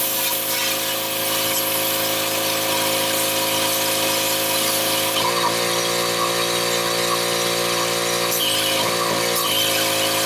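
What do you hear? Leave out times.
Pressure washer running steadily: a machine hum with the high hiss of the water spray.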